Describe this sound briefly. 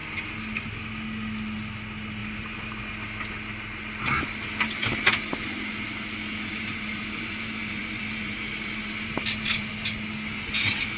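Irregular clicks and knocks of the cab door and controls of a Claas Arion 640 tractor being handled.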